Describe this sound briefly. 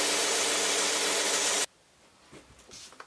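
Belt sander running while an oak knife handle is sanded against the belt, with a steady noise.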